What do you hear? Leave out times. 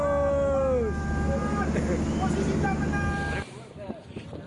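A group of men cheering and whooping in long drawn-out calls over the steady low rumble of the towing boat's engine working against the tow lines.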